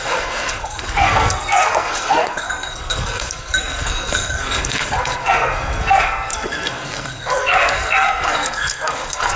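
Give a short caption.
Basset griffon vendéen hounds baying in repeated runs of calls, with sharp cracks of twigs and brush underfoot.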